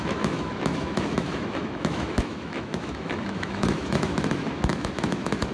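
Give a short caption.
Aerial fireworks bursting in a rapid, unbroken barrage of bangs and crackles.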